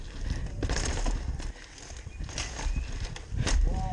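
Mountain bike rattling and knocking as it rolls down stone steps and over paving cobbles, with a steady low rumble under a series of sharp jolts; the heaviest knock comes near the end.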